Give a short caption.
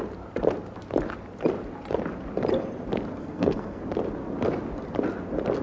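Soldiers' boots marching in step.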